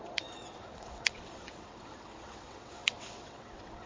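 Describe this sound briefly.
A plastic water bottle crackling in a hand while an English setter drinks from it: a few sharp clicks and crackles over a faint, steady outdoor background.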